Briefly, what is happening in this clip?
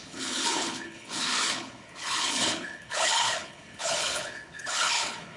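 Cow being milked by hand.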